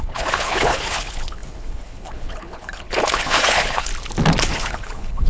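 Water splashing as a hooked fish thrashes at the surface while it is pulled in and landed, in three bursts: around half a second to a second in, then around two and a half and four seconds in.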